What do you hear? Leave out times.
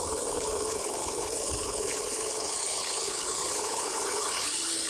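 Electric motor and gearbox of an HG P402 RC scale truck whining, the pitch rising and falling again and again with the throttle. Under it is the crunch of its Pro-Line M3 tyres over leaf litter and gravel.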